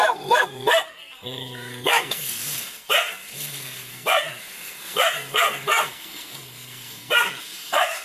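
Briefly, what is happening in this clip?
Nadan dog barking aggressively at strangers.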